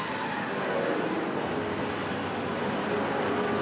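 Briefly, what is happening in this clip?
B&M hyper coaster train rolling out of the station along its steel track towards the lift hill: a steady, loud clatter of wheels on rail.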